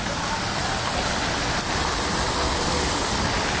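Outdoor fountain running: a tall central jet and a ring of arcing jets splashing steadily into the basin.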